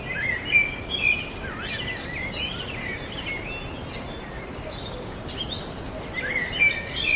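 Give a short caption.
Birds chirping and calling, many short overlapping chirps.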